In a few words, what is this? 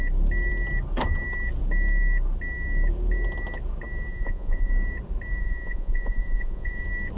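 car beeper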